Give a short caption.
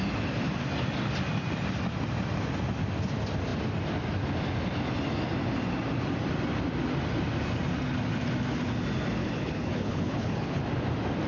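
Double-stack intermodal container train rolling past: the steady noise of the well cars' steel wheels running on the rails, unbroken throughout.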